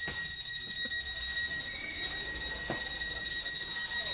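Steady high-pitched warning tone of a Stadler FLIRT ER160 electric multiple unit's doors, signalling that the doors are closing. It stops near the end with a loud thump as the doors shut.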